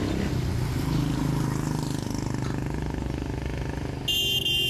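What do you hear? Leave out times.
An engine running steadily with a low rumble.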